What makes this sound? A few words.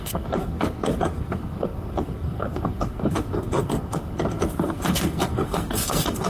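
wiring handling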